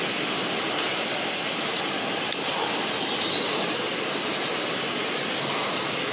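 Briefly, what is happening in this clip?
Outdoor woodland ambience.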